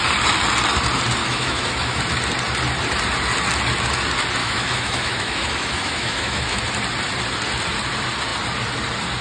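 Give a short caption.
Bachmann HO-scale model trains running on plastic-roadbed sectional track: a steady rattle of small wheels on the rails with a faint motor hum.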